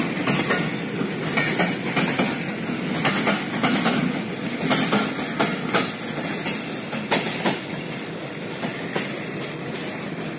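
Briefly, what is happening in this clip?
Freight train passing close by.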